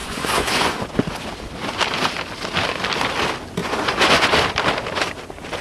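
Footsteps in snow and a plastic sled loaded with wood chips being dragged over the snow, in uneven noisy strokes.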